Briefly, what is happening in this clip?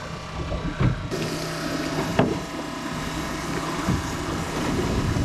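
Boat engine running steadily with a low hum, under wind and water noise.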